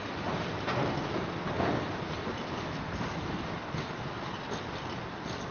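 Covered freight wagons rolling past on the rails: a steady rumble of wheels and running gear, with occasional clicks of wheelsets passing over rail joints, the clearest about a half and one and a half seconds in.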